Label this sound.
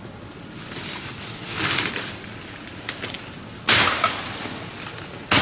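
wood chopping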